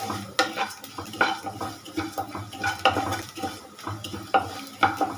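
Wooden spatula stirring cumin and coriander seeds frying in a little oil in a pan: quick, irregular scrapes and taps against the pan, several a second, over a sizzle.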